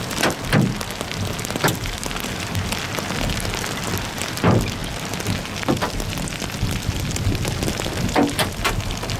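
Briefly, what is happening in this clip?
Heavy rain with large hail, 1 to 2 inch stones, falling in a steady dense patter, with frequent sharp cracks of single stones striking.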